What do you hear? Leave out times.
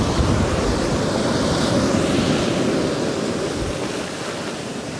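Sea surf breaking and washing in over a pebble-and-boulder beach.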